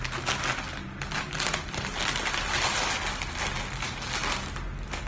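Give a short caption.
Crinkly plastic snack bag of suflé puffs rustling and crackling as it is handled and reached into.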